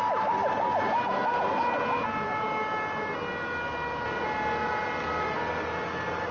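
Emergency-vehicle sirens. A fast yelping siren sweeps up over and over, about three or four times a second, and cuts off about two seconds in. Fainter, steadier siren tones at several pitches carry on after it.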